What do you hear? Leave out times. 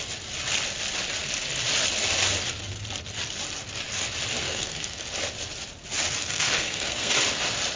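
Clear plastic wrapping crinkling and rustling as pieces are pulled out of plastic bags and the bags are handled.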